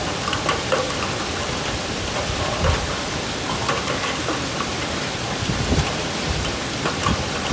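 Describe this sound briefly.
Heavy storm downpour.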